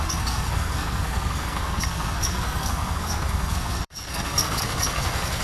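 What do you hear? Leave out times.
Rice threshing machine running, driven by a small stationary diesel engine.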